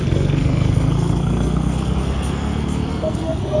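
Highway traffic: the low engine rumble of a heavy vehicle such as a bus passing close, strongest in the first couple of seconds and then easing.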